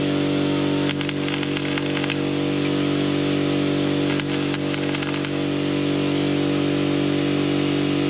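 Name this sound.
welder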